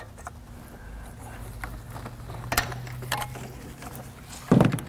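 Scattered light clicks and taps of a hand and tool working the wiring at a car's rear oxygen sensor in the engine bay, with a sharper click about three seconds in and a louder short noise near the end.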